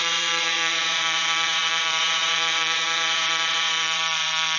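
1960s 1cc ME Heron model diesel engine, a two-stroke compression-ignition glow-free engine, running steadily at high speed: a high-pitched buzz that holds one pitch throughout. It is running well.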